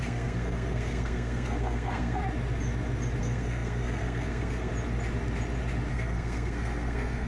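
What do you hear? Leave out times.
Steady low background rumble.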